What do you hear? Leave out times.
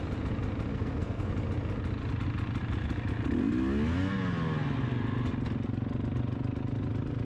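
Trail motorcycle's engine running on the move, its pitch shifting with throttle and gear changes.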